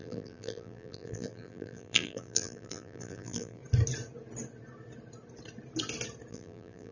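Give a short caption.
Close-up eating sounds: wet lip smacks, chewing and finger licking as fried fish and steamed carrot are eaten by hand, in scattered short clicks over a faint steady hum.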